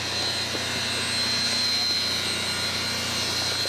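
Steam locomotive No. 464 standing at rest with steam hissing steadily from around its cylinders, over a constant low hum.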